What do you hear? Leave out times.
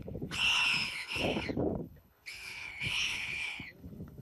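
An animal pinned down by a leopard squealing in distress.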